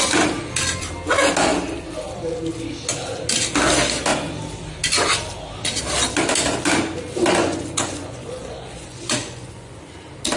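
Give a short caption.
Steel spoon stirring cooked rice and lentils in an aluminium pressure cooker, clinking and scraping against the pot's sides and bottom again and again at an irregular pace.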